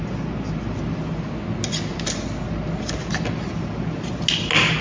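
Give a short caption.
Hard plastic toy doctor-set pieces clicking and tapping as they are handled on a wooden tabletop.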